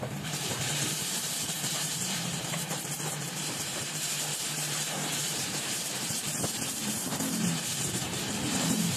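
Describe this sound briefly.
Gas welding torch flame hissing steadily while aluminium filler rod is melted onto an aluminium motorcycle crankcase.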